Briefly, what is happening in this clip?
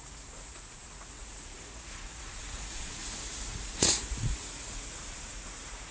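Steady hiss of rain falling.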